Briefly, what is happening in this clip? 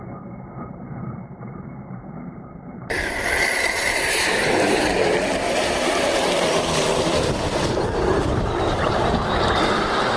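A battery-powered 6x6 RC truck's electric motor and drivetrain whining, the pitch rising and falling with the throttle, as it plows through deep muddy water with splashing and churning.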